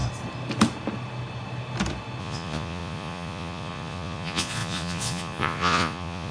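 A few light, scattered clicks and taps of small handling, over a steady low hum.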